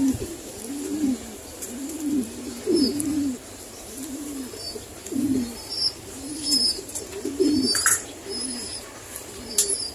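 Domestic pigeons cooing: a steady run of faint, low coos, each rising and falling, one after another about once a second.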